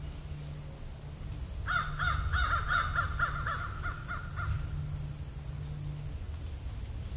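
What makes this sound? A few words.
animal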